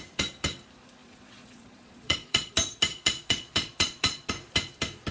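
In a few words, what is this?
hammer on anvil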